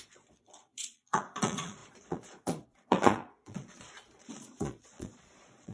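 A corrugated cardboard shipping box being opened by hand, its flaps pulled open with irregular scraping, rustling and a few sharp knocks.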